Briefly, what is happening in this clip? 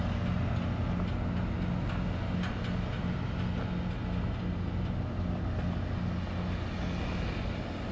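Ford Cargo 3535M 6x4 concrete mixer truck driving past, its diesel engine running steadily with tyre noise.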